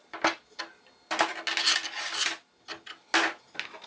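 Plastic 3D-printed parts being pried and scraped off a 3D printer's print bed: a few sharp snaps and clicks as pieces come free, a longer scraping rub starting about a second in, and another snap a little after three seconds in.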